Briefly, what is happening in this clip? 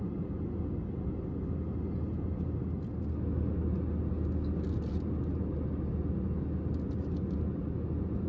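Steady low drone of engine and airflow noise heard inside the cabin of an Airbus A321 airliner, with a few faint clicks.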